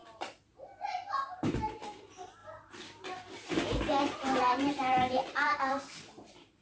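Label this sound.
child and balls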